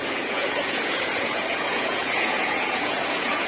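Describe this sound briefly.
Rushing whitewater of a river rapid: a loud, steady, even hiss of moving water.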